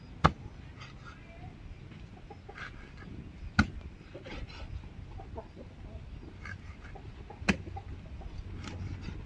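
A cleaver chopping through fish onto a thick wooden chopping board: three sharp chops about three to four seconds apart, with fainter knife taps and cuts between.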